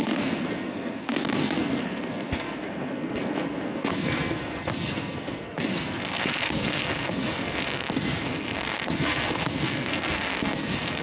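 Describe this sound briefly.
Aerial firework shells bursting in quick succession: sharp bangs over a continuous crackle.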